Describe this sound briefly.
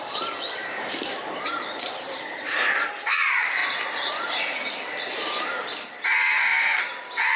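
Crows cawing: several harsh caws.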